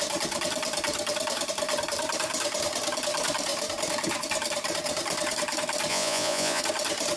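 A wire balloon whisk beats raw egg yolks fast in a stainless steel bowl for mayonnaise. The wires clatter against the metal in a quick, even rhythm, and the bowl rings with a steady tone.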